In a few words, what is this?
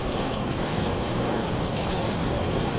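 rushing noise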